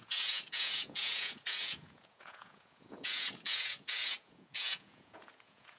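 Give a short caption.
Air-powered schutz spray gun spraying U-POL Raptor bedliner, giving short hissing bursts as the trigger is pulled again and again.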